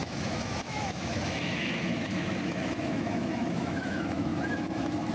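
Small fountain jets splashing steadily into a pool, a continuous rush of falling water.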